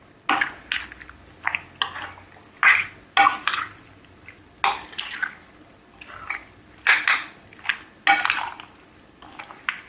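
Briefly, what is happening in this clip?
Raw chicken pieces being squeezed and turned by hand in a wet, sticky marinade in a glass bowl.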